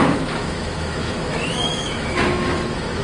A&W, Calgary, AB, Canada - A&W